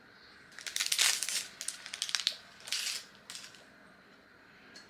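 A clear plastic biscuit wrapper crinkling as it is torn open. The crinkling comes in several bursts over about three seconds, starting about a second in.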